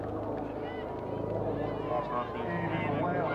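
People talking outdoors, with a steady low hum underneath.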